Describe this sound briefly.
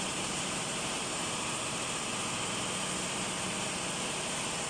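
Steady, unchanging din of running diesel engine machinery in an engine room, with a faint hum under a wide even noise.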